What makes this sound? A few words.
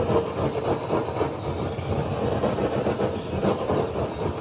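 blowtorch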